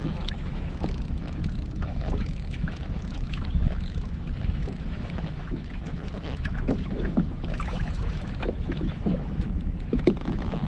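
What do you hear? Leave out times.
Steady low wind rumble on the microphone aboard a fishing kayak at sea, with scattered small clicks and knocks throughout.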